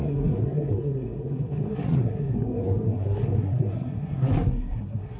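Car's engine and tyres making a loud low rumble heard from inside the cabin as the car slides on snow under hard acceleration, wheels slipping with traction control switched off. Several sharp knocks cut through it, the loudest about four seconds in.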